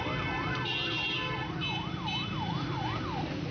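A siren wailing quickly up and down, about three rises and falls a second, over a steady background of street noise; it stops near the end.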